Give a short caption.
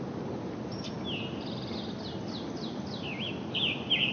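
Spring woodland birdsong: a scarlet tanager and common yellowthroats singing, with a distant eastern towhee and ovenbird among other birds.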